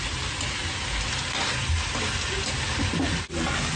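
Macaroni, sausage and corned beef sizzling in a stainless steel wok as they are stirred with a metal spoon, dry-sautéed before any water goes in. Two sharp clicks of the spoon against the pan, about one and a half and two and a half seconds in.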